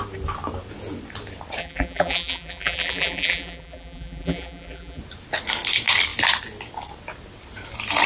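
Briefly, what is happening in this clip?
Close-miked eating of a lettuce wrap.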